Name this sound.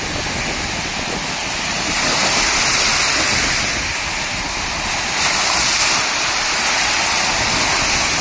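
waves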